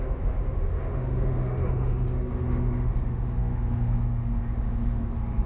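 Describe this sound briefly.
Inside a moving car: a steady low engine and road rumble.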